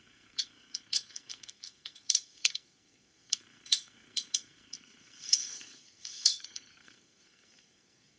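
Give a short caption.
Torque wrench ratcheting in short bursts of sharp clicks as flex-plate bolts are tightened on the crankshaft hub to 33–35 foot-pounds.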